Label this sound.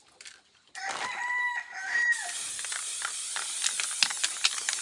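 chicken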